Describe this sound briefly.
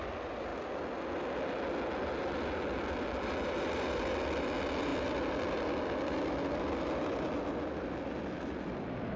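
Twin RB199 turbofan engines of a Panavia Tornado running steadily at taxi power, a continuous jet noise that neither spools up nor dies away.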